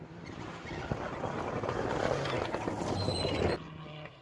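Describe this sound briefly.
Mitsubishi Lancer Evolution rally car's turbocharged four-cylinder engine at full throttle on gravel, growing louder to a peak as it passes close.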